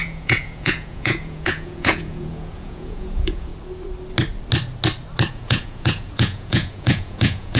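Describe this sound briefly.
A rock used as a hammer striking a tent stake, driving it into gravel ground.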